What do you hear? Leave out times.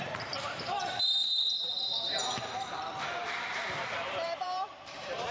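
Indoor basketball game in a large sports hall: a basketball bouncing on the hardwood floor, with players' voices calling and shouting throughout.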